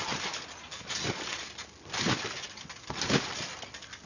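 People bouncing on a backyard trampoline: the mat and springs sound with each bounce, four bounces about a second apart.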